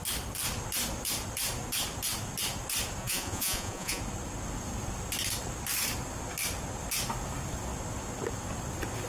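Hand tool clicking as the magnetic drain plug of a Ducati Sport 1000S engine is unscrewed with a 10 mm hex key: a steady run of sharp clicks, about three a second for some four seconds, then a few scattered clicks.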